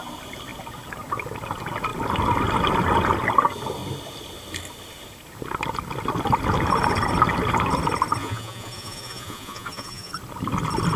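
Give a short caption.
Scuba diver breathing through a regulator underwater.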